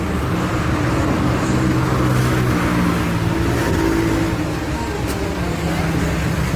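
Toyota Hilux D-4D diesel engine running steadily at idle, with a single sharp click about three and a half seconds in.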